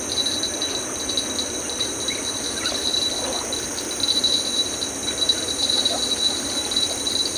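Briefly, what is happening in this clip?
Insect chorus: a high, rapidly pulsing trill over a steady higher hiss.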